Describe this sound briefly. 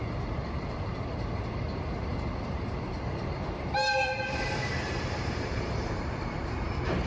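Kanagawa Rinkai Railway DD55 diesel locomotive running with a steady low rumble.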